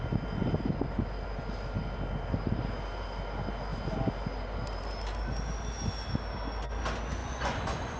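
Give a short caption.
G class diesel-electric locomotive running as it slowly tows a train of wagons, the wagons rolling with scattered clunks and knocks. Several thin high tones whine steadily over a low rumble, drifting slightly in pitch.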